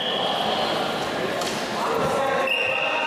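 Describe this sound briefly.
Freestyle wrestling bout in a large, echoing sports hall.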